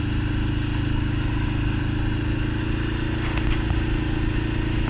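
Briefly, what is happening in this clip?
Quad bike (ATV) engine running while riding along dirt tracks, heard from on the bike.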